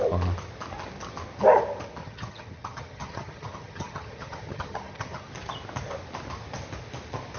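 Steps clopping on a hard path, a run of sharp taps about two to three a second, with a brief louder sound about two seconds in.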